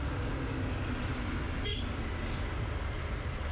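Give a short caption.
Motorcycle running at road speed with steady wind and road noise.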